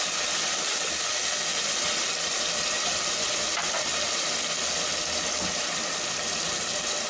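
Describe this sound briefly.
Freshly added chopped onion, tomato and green chilli masala sizzling in hot oil in a metal pot.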